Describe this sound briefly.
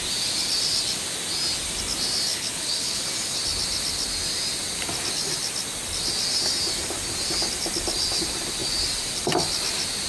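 Insects chirping in a steady, evenly pulsing high chorus.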